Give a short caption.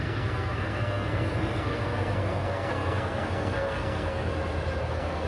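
Diesel-hauled passenger train passing: a steady low engine drone with faint tones slowly falling in pitch.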